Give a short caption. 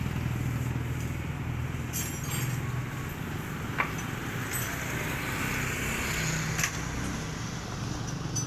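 A motor vehicle engine running with a steady low hum, over which come scattered small clicks and clinks of hands and tools working at a motorcycle's brake light wiring.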